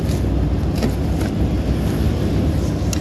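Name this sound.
snow brush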